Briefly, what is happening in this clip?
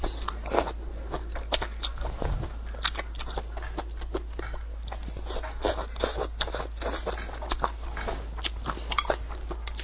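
Close-miked chewing of braised squid, greens and rice.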